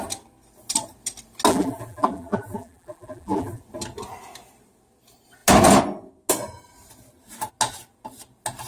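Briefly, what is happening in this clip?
Irregular metallic clinks, knocks and scrapes of tongue-and-groove pliers working on a brass boiler air vent to loosen its top, with handling noise between the louder knocks.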